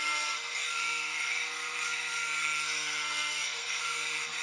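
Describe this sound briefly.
Electric angle grinder sharpening the edge of a steel lawn mower blade: a steady, harsh grinding over the running motor's hum. The grinding breaks off briefly a couple of times.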